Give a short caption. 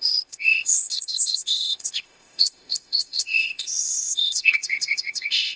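House sparrow chirping.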